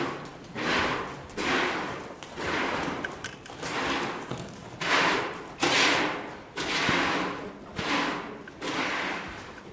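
A ridden horse moving briskly round an indoor sand arena: a rhythmic noisy whoosh a little more than once a second, in time with its stride, loudest as it passes close about five and a half seconds in.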